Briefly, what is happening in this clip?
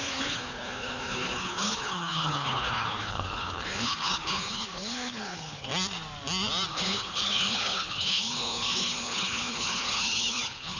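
Two large-scale RC trucks' Taylor big-bore two-stroke gas engines being driven hard, their revs rising and falling over and over with the two engine notes overlapping.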